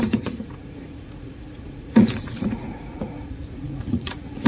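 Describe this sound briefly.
A hand screwdriver turns metal cam lock fittings in the bookcase's particleboard panels, tightening each cam about three-quarters of a turn to lock it onto its dowel. There are scattered light clicks and knocks.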